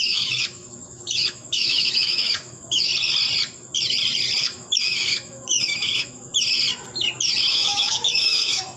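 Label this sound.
budgie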